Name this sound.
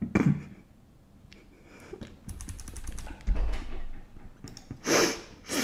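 keyboard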